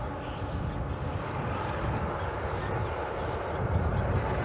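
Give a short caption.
Class 47 diesel locomotive's Sulzer twelve-cylinder engine working under power while hauling a freight train, a steady engine note that grows louder as the locomotive draws nearer. The exhaust shows the engine is under load.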